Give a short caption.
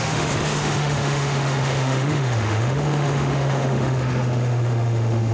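Motorcycle engine running on the move.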